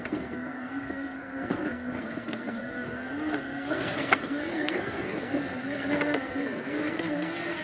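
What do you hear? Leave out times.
Electric drive motors of a Magic Mobility Extreme X8 power wheelchair whining steadily as it drives over rough grass.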